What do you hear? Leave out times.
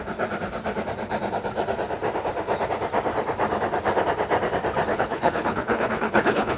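LSWR S15 4-6-0 steam locomotive No. 506, a two-cylinder engine, working steam as it approaches.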